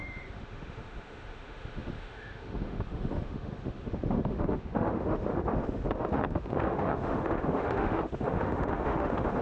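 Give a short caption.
Wind buffeting the microphone in heavy gusts over the steady wash of breaking ocean surf.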